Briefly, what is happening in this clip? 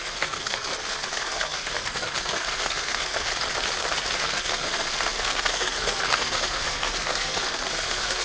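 A large choir imitating rain with body percussion: many people snapping fingers and patting their hands together in a dense, even patter of tiny clicks that swells slowly, like a rain shower building.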